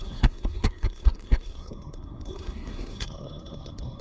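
A few sharp knocks in the first second and a half, then from about three seconds in a spinning reel clicking rapidly and evenly as a hooked fish is fought on rod and reel.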